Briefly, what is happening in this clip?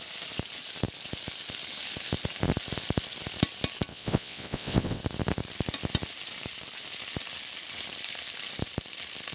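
Cauliflower florets frying in hot mustard oil in an iron kadai: a dense, steady sizzle full of small crackles, with a metal spatula stirring them now and then.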